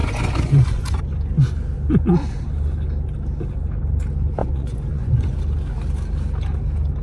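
Steady low hum of a car's idling engine, with a few short soft sounds of people eating.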